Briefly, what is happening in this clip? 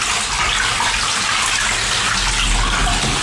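Small stream trickling and dripping over the cobbled floor of a storm water tunnel.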